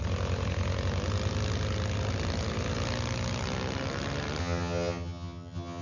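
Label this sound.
car engine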